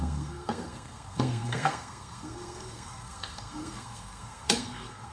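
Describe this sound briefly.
Wooden spatula stirring sheep's liver and heart in a non-stick frying pan, scraping and knocking against the pan several times.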